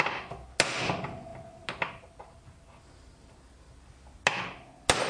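Ball-peen hammer striking a new universal joint's bearing cup held in a bench vise, driving it into the yoke. About five blows at uneven intervals, with a two-second pause in the middle, several leaving a short metallic ring. The last blow is the loudest.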